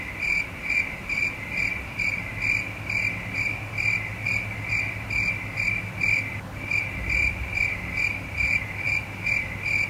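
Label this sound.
insect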